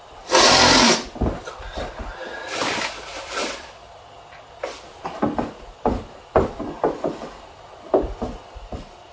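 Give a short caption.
Flour-and-water tortilla dough being mixed in a bowl: irregular knocks and scraping.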